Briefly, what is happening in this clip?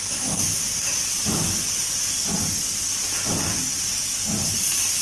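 Chicken and vegetable skewers sizzling steadily in a hot ridged grill pan. Light clicks and taps come through the sizzle as the skewers are turned over in the pan with a metal spoon.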